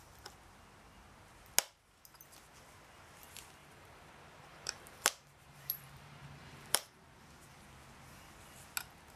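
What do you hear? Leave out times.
Pressure flaking of a Texas tab flint blade with a copper-tipped flaker.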